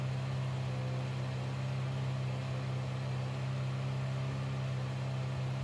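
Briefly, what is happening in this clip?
Kawasaki ZX-6R inline-four sport-bike engine idling steadily through its exhaust.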